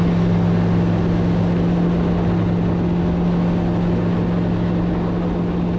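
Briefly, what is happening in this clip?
Zenith STOL light aircraft's engine and propeller heard from inside the cockpit.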